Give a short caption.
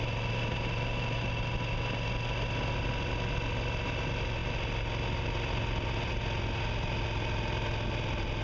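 Motorcycle engine running at a steady road speed.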